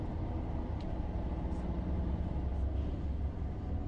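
Steady low rumble of an intercity bus's engine and road noise, heard from inside the moving passenger cabin.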